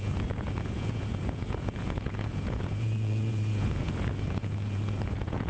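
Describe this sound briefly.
Multirotor drone's motors and propellers running steadily in a hover, heard close up from the onboard camera: a steady low hum with a thin high whine above it, and wind buffeting the microphone.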